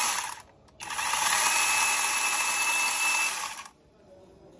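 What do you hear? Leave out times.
Cordless 12-inch mini chainsaw's electric motor and chain running freely, with no cutting, in three runs.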